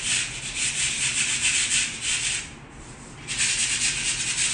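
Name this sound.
hand sanding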